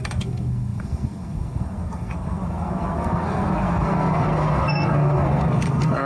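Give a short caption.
A motor vehicle engine running nearby, slowly growing louder.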